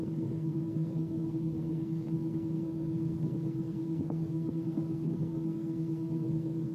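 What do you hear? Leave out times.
Steady low hum of an Airbus A320 heard from inside the cabin, its engines at idle as it taxis slowly, with a few faint clicks scattered through it.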